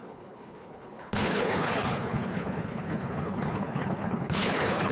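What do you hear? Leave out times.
Aerial firework shells bursting in a regular series.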